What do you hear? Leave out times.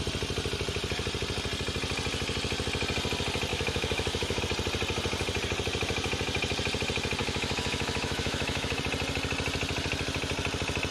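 Walking power tiller's horizontal single-cylinder diesel engine running steadily with a rapid, even chugging while it pulls its cage wheels and rotary tiller through flooded paddy mud.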